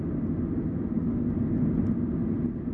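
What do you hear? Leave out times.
Steady engine and road noise inside a moving car, a low hum with tyre noise from wet asphalt.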